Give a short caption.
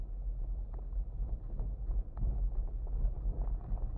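Steady low rumble inside a car's cabin as it drives along a rough, potholed road.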